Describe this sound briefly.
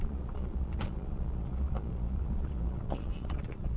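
Car cabin noise while driving slowly.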